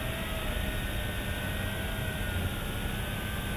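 Tarantula X6 quadcopter in flight: its motors and propellers whine in several separate tones that waver up and down in pitch, over a steady low rumble.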